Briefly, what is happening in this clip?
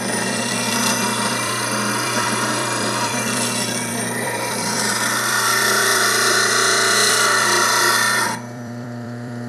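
Rikon low-speed bench grinder running with a steady hum while a steel bowl gouge in a sharpening jig is swung across its CBN wheel, giving a gritty grinding hiss.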